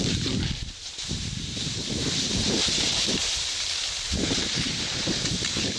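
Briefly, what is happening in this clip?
Skis scraping and chattering over hard, icy snow, with wind buffeting the microphone.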